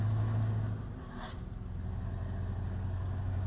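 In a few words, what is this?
truck engine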